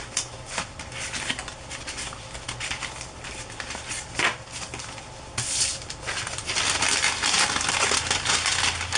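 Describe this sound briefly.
Paper and card craft pieces rustling and sliding as they are handled and gathered up.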